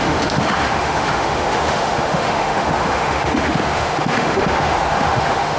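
Hoofbeats of a horse cantering over a sand arena: faint, irregular thuds with a few sharper knocks.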